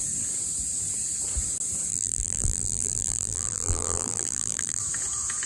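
Steady high-pitched drone of summer cicadas, with a few soft low thumps of handling noise.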